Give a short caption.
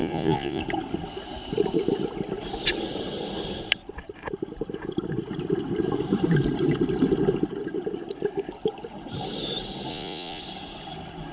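Scuba breathing heard underwater through a demand regulator.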